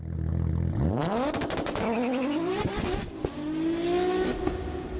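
Car engine idling, then revving up about a second in and climbing in pitch in a few steps like gear changes before holding a steady pitch, with a quick run of sharp cracks as it climbs.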